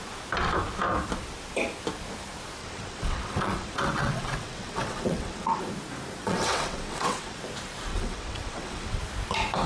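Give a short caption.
About a dozen scattered knocks and clunks at uneven intervals, with some rustling between them, from a person climbing a stepladder and handling things at the top.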